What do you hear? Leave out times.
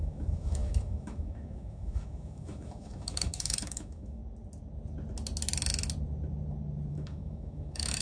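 Ratchet wrench clicking in five short runs as a bolt is turned into an unthreaded engine-mounting hole, cutting its own thread. A steady low hum runs underneath.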